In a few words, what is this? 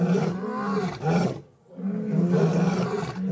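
lion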